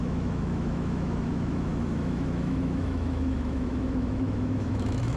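Engine on a Batco belt grain conveyor running steadily, its note changing about halfway through. A brief hiss joins near the end.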